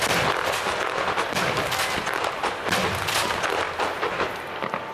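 Fireworks star mine firing in a fan-shaped barrage: a dense run of overlapping bangs and booms that thins out near the end.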